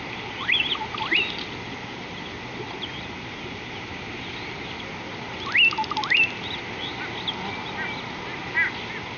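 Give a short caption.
Birds calling.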